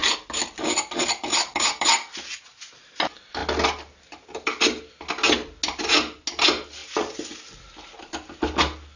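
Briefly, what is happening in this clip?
A thin metal tool scraping thick, flaking rust off an old steel knife blade and tang in quick repeated strokes.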